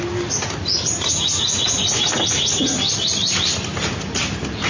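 A small animal's chirping call: a fast, even run of about fourteen short falling chirps, some five a second, lasting nearly three seconds, with a few faint knocks around it.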